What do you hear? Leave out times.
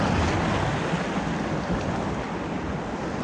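Wind on the microphone over seawater lapping around a kayak.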